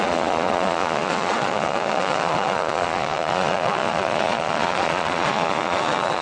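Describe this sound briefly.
Boeing 737-400's CFM56-3 turbofan engines running at taxi power as the jet rolls past, a loud steady engine noise with whine.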